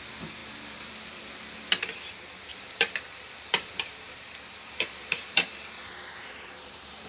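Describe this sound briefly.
A metal fork and dishes clinking against a plastic bowl and a glass tabletop while boiled shrimp are handled.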